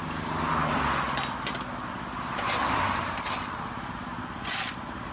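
Shovel and rake scraping loose asphalt mix across road asphalt, several short sharp scrapes about a second apart, over a steady low engine hum and passing traffic.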